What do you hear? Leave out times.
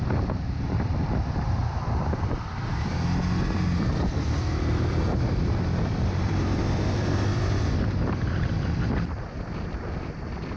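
Motorcycle engine running under way, with wind rushing over the microphone.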